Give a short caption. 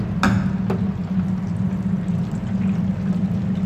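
Steady low hum and rush of commercial kitchen equipment, with a few light clicks.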